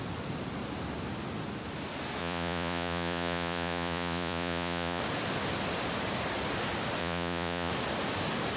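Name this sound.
waterfall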